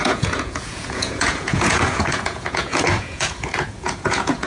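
Light, irregular plastic clicks and rattles: small hard-plastic toy pieces knocking against each other and against a clear plastic blister tray as it is handled and set down.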